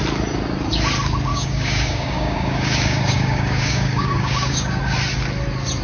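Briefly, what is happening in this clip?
Birds calling.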